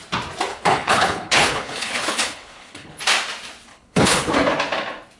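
Repeated knocks and clatter of kitchen items being grabbed and dropped into cardboard moving boxes, with a louder bang about four seconds in.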